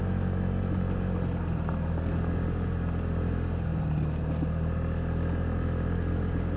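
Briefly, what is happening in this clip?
Honda Ruckus scooter's 49 cc four-stroke single-cylinder engine running at a steady cruise on a dirt logging road, with light clattering and rattling from the bike over the rough surface.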